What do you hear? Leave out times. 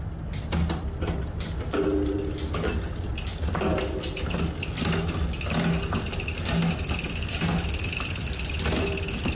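A mountain bike drivetrain is spun by hand on a work stand: the chain runs over the 12-speed cassette and the rear derailleur pulleys with a steady whir and rattle. Irregular clicks and clunks come through as the gears are shifted. The shifting is being tested after the loose cassette was refitted and tightened.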